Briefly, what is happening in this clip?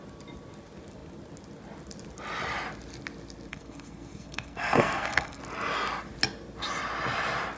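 A metal utensil stirring chunky guacamole in a glass bowl: a series of short, soft squishing and scraping strokes.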